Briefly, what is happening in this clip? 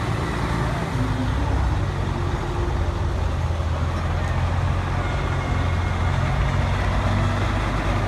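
Vintage fire engine's engine running steadily as the truck drives slowly past, a low rumble.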